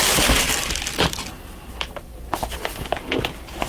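Paper crinkling and rustling as a sneaker is pulled out of its box. The rustling dies down after about a second and a half into a few light clicks and taps.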